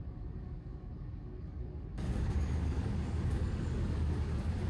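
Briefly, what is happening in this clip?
Low steady rumble of a train running, heard from inside the carriage.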